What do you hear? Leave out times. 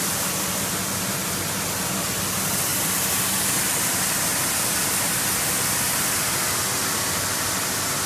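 Coffee mill processing machinery running: a steady rushing rattle of green coffee beans streaming across vibrating tables and screens, with a steady low motor hum underneath.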